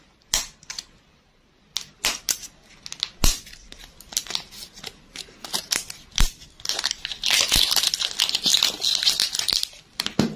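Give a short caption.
Printed foil wrapper being torn and crinkled off a ball-shaped lollipop's plastic capsule, in two long crackly stretches. Scattered clicks and taps from the candy being handled come before and after.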